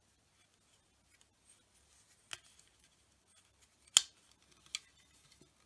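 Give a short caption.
Scattered light clicks and taps from hands working on a tennis racket frame and its vinyl wrap.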